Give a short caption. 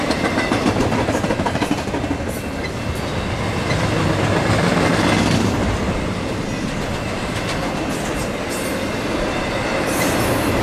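Double-stack intermodal freight train rolling past close by, its cars' steel wheels rumbling steadily with repeated clicks over the rails.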